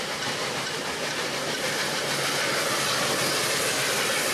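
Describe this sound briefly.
NGG16 Garratt steam locomotive approaching and passing.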